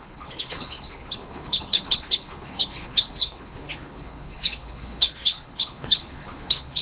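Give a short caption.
Red-billed leiothrix (Pekin robin) calling.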